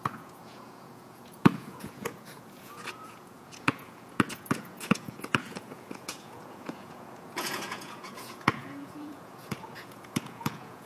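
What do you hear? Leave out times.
A basketball bouncing on pavement, a string of sharp, irregularly spaced bounces.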